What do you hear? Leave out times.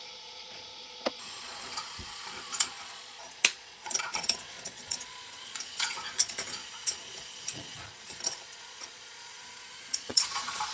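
K'nex ball machine running: plastic balls clattering and clicking along its tracks and lifts, with a faint steady motor hum underneath. The rattling comes in dense spells.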